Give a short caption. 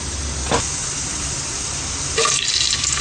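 Hot oil frying in a large aluminium pot.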